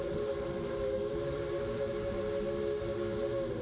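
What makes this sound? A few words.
train whistle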